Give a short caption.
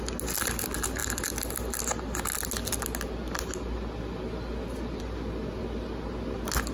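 Trading card pack wrapper crinkling and tearing as it is opened and the cards are pulled out. The crackling comes in bursts.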